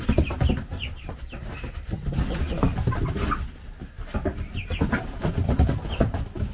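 A flock of young chickens (pullets) giving many short chirps and clucks, with scratching and scuffling in wood-shaving litter and a quick flurry of movement, typical of young birds jostling over the pecking order.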